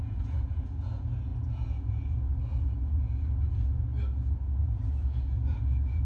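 Low, steady rumbling drone of a thriller's ambient soundtrack, heard as played back from a computer, with faint thin high tones drifting above it now and then.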